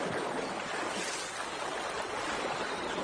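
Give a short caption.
Water trickling and splashing from a stone spout into a pond, with birds chirping now and then.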